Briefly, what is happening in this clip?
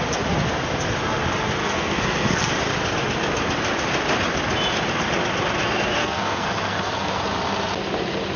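Road traffic: motorcycles and cars passing on a city street, a steady hum of engines and tyres.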